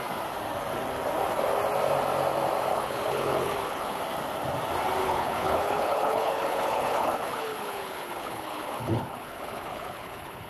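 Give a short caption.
Electric jigsaw cutting into blue foam board, its motor running steadily with the blade sawing the foam.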